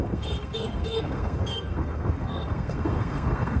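Road traffic and wind on the microphone from a moving vehicle, a steady low rumble, with a vehicle horn beeping four short times in quick succession in the first two seconds and once more faintly a little later.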